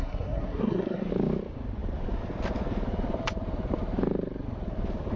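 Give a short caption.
Single-cylinder engine of a big-bore KTM 690 running as the bike is ridden.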